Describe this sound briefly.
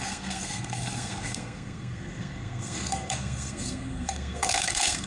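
Damp crushed slate pencil squeezed and crumbled by hand.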